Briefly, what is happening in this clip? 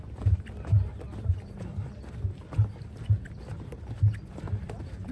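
Running feet of several trainees stepping in and out of a line of tyres on grass.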